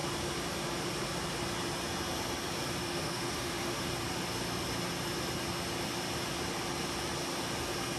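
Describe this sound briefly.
Large drum fan running steadily: a constant rush of air with a steady motor hum and a few fixed whining tones.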